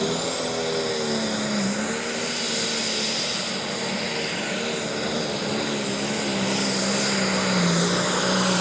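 Super stock pulling tractor's engine running flat out under load down the track: a steady pitch with a high whine over it, dipping briefly about one and a half seconds in and again near the end.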